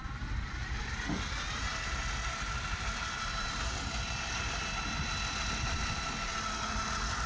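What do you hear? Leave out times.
Cordless electric caulking gun motor whining steadily as it pushes windshield adhesive out of the cartridge.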